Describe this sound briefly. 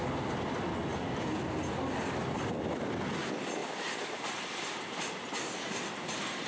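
Loaded container flat wagons of a freight train rolling past close by: steel wheels running over the rails with a steady noise and a clickety-clack of short clicks as the wheel sets cross the rail joints.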